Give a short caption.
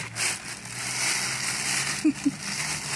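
Puppies growling low as they jostle over food.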